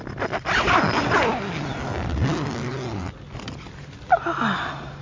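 Tent door zipper being pulled open in a long scratchy run from about half a second to three seconds in. Near the end comes one short, loud animal call that falls in pitch.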